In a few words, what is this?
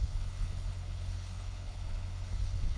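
rifle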